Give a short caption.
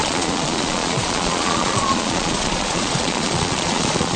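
Hot spring waterfall pouring off a cliff and splashing onto rock and into the pool, a steady, even spatter.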